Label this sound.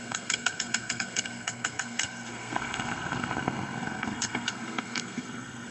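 controller buttons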